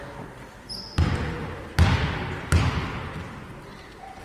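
A basketball bounced three times on a hardwood sports-hall floor, about once every three-quarters of a second, with a fainter knock just before the first. Each thud echoes around the hall. This is a free-throw shooter's bouncing routine at the line before the shot.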